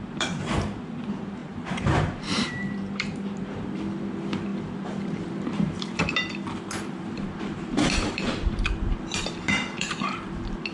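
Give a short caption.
Metal fork and spoon clinking and scraping against a ceramic plate while eating, a steady run of irregular sharp clicks.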